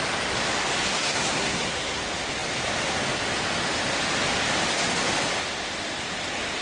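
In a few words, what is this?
sea waves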